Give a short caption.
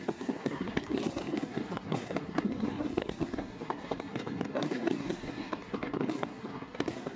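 Many fireworks going off at once across a wide area: a continuous rattle of overlapping bangs and crackles with no pause.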